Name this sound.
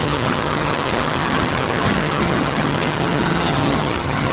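ocean waves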